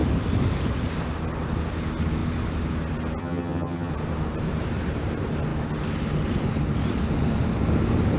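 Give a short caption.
Motorcycle engine running at road speed, with heavy wind rush on the microphone.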